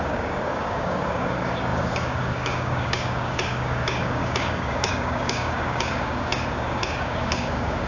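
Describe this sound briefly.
Outdoor lakeside ambience.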